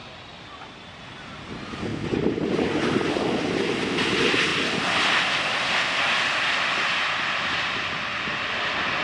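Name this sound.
jet engine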